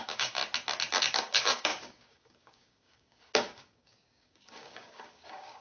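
A knife sawing rapidly back and forth at the packaging that holds a toy RC truck in its cardboard box, about eight strokes a second for roughly two seconds. A single sharp click comes about three seconds in, followed by quieter scraping.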